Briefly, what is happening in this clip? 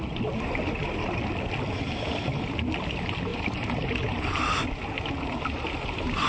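Steady rushing, rumbling underwater noise.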